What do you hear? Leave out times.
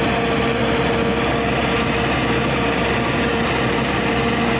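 Engine of a WD3100 crawler rotary tractor running steadily under load while its rotary tiller churns wet paddy mud.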